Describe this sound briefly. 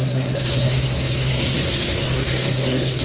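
Sany SY50U mini excavator running steadily with its Mongo flail mulcher head spinning, and several short bursts of crackling and crunching as the flails chew into brush and wood.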